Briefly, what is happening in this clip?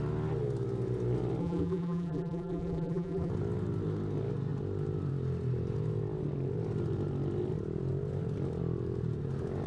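Small pit bike engine running hard, its pitch rising and falling over and over as the throttle is opened and closed while riding a dirt trail.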